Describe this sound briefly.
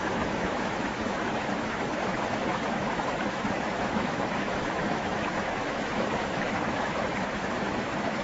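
Steady, even rushing noise like running water.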